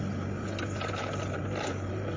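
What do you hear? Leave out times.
Hitachi mini excavator's diesel engine running steadily under load while it digs, with scattered knocks and scrapes of the bucket in soil and stones.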